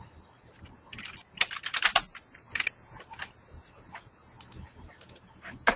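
Computer keyboard and clicks tapping irregularly: a quick run of keystrokes about one and a half seconds in, a few scattered taps, and one sharp click about five and a half seconds in.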